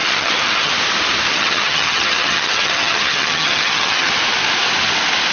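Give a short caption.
Waterfall pouring down a rock face: a steady rush of falling water.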